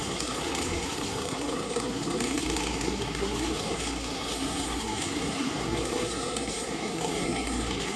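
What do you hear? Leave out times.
Oreck Orbiter orbital floor machine running steadily, its pad scrubbing across carpet, with an even mechanical hum throughout.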